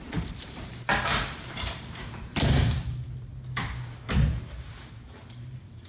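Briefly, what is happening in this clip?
Scattered rattles, clicks and knocks from someone handling the phone and walking through the rooms.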